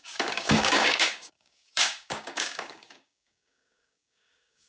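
Wooden flatpack furniture panels crashing and cracking: one long crash, then about a second later a sharp crack followed by a few quicker knocks.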